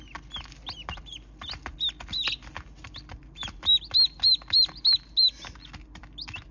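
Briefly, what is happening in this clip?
Baby chicks and ducklings peeping in a brooder.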